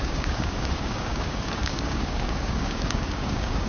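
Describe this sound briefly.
Steady rain noise with many small, sharp drop ticks scattered irregularly through it.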